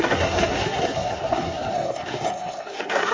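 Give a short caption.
Bench drill press motor running as it bores holes through plywood.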